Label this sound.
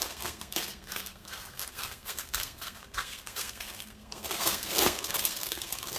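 plastic bag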